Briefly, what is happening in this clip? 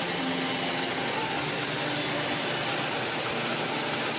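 A CNC double-sided copy shaper running: a steady, even rushing noise from the machine with no breaks.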